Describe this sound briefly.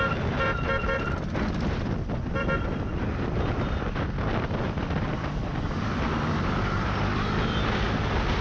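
Yamaha R15 sport bike's single-cylinder engine running at cruising speed in traffic, with steady road and wind noise. A vehicle horn beeps in quick short bursts several times.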